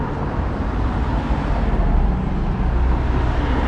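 Road traffic noise: a steady rumble of passing cars, swelling a little around the middle.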